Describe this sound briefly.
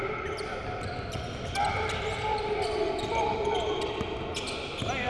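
Basketballs bouncing on a hardwood gym floor with sneakers squeaking, and players' voices calling out, all echoing in a large gym.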